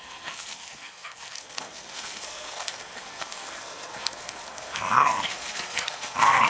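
Two dogs at rough play, paws scuffing and rustling over dry forest litter, then two loud short barks about four and a half and six seconds in.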